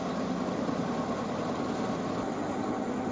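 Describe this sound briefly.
A tractor's diesel engine running steadily under load, driving a paddy thresher, with the thresher's drum and blower adding to the drone. The sound shifts abruptly several times.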